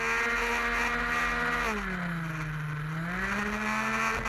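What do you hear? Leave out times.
Tuned 50cc two-stroke racing scooter engine (Metrakit) held at high revs, heard from a camera on the scooter's tail.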